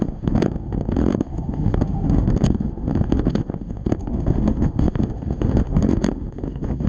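Wind rumbling on the microphone of a bike riding along a dirt trail, with scattered clicks and knocks as the bike rattles over the ground.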